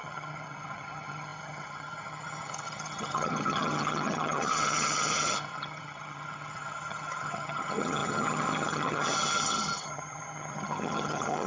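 Scuba diver breathing through a regulator underwater. Hissing breaths and rushes of bubbles come in turn, a cycle about every four seconds.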